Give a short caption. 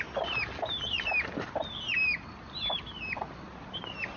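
Chickens, a hen with chicks.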